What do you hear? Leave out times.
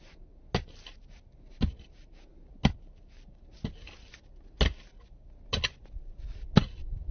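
A hand tool hacking at stone masonry and packed earth.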